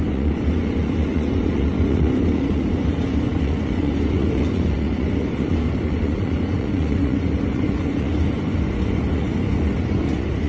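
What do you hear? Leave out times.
ATV engines running steadily at cruising speed, a continuous, even engine drone.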